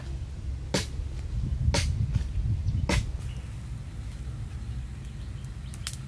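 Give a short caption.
Wood campfire burning.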